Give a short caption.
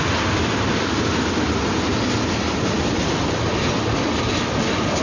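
Freight train's tank cars and covered hoppers rolling past: a steady rumble and rattle of steel wheels on the rails.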